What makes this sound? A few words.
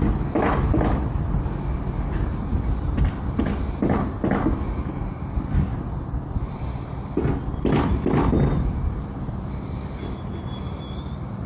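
knocks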